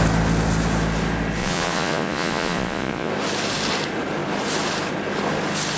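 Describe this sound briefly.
A motorboat engine running steadily with a low drone whose note shifts a few times, under wind buffeting the microphone and the wash of waves.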